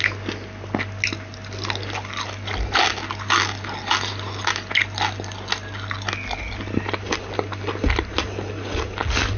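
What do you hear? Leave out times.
Close-miked biting and chewing of crunchy pan-fried vegetable dumplings (gyoza).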